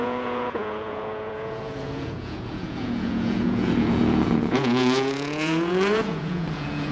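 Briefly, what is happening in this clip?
Nissan Primera GT BTCC super touring car's 2.0-litre SR20DE four-cylinder engine running hard at high revs. The note holds steady.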